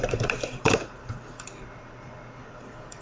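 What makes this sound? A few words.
keyboard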